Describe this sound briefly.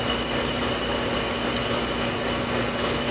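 Night insect chorus: one steady, unbroken high-pitched trill.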